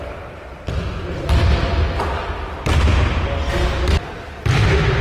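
A basketball bouncing on a wooden gym floor: about five or six separate, irregularly spaced thuds, each echoing in a large hall.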